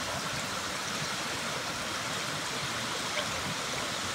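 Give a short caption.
Shallow water running over low stone steps: a steady, faint rushing.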